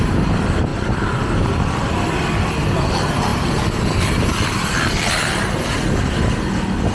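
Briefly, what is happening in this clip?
Steady road and traffic noise from a vehicle driving on an elevated highway: a low rumble of engine and tyres.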